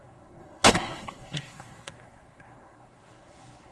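A single shot from a 10mm Springfield XD(M) Competition pistol firing a full-power 200-grain Speer Gold Dot load, about a second in, with a short echo trailing off and two faint ticks after it.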